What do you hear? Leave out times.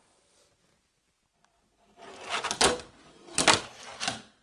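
Tech Deck fingerboard clacking against a wooden tabletop as tricks are done and landed.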